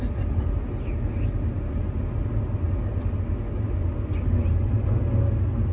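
Combine harvester running while cutting a cereal crop, heard from inside the cab: a steady low drone of engine and threshing machinery, a little louder in the second half.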